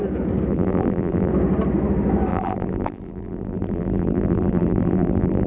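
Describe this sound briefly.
Diesel locomotive engine idling steadily.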